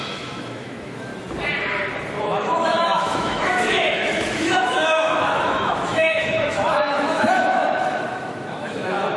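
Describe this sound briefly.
Men's voices shouting across an echoing hall, with thuds of wushu sanda kicks and punches landing on padded protective gear.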